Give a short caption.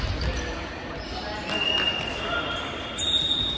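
Indoor volleyball rally in an echoing gym: players shouting calls.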